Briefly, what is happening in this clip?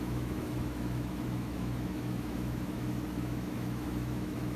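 Small ferry boat's engine running steadily under way, with wind and the rush of the churning wake.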